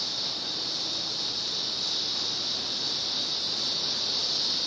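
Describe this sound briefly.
Cicada chorus: a steady, unbroken high-pitched buzzing drone.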